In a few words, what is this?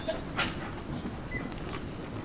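goat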